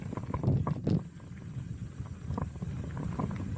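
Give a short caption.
Chromag Rootdown steel hardtail mountain bike descending a dirt singletrack: a steady rushing hiss of tyres and wind, with frequent knocks and rattles from the bike over bumps.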